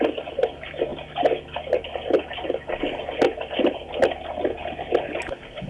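Brown bear licking and chewing food out of a log close to the microphone, an irregular wet smacking and crunching about two or three times a second.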